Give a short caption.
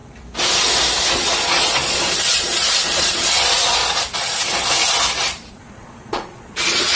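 Aerosol contact cleaner sprayed through its straw nozzle into an open desktop PC, cleaning the connections. A short hiss.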